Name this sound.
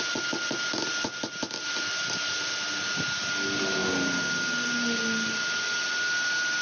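hammer on anvil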